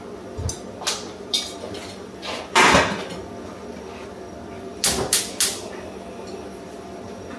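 Kitchen handling noises: a few light taps, then one loud knock about two and a half seconds in and three quick sharp clicks around four and a half seconds in.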